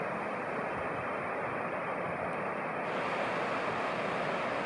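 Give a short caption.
Steady rushing of running water.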